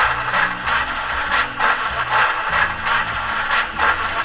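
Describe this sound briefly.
H0-scale model Zugspitzbahn rack locomotive pushing three coaches up a 15% incline: its gear drive and cogwheel clatter and click continuously along the rack track over a low steady motor hum.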